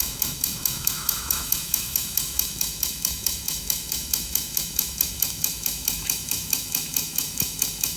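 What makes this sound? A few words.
ticking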